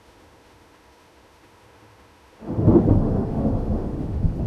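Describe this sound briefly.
Steady rain falling.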